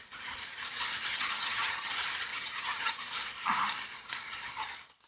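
A cluster of honeybees buzzing at the entrance of a new hive box as the swarm moves in: a steady buzz that drops away about five seconds in.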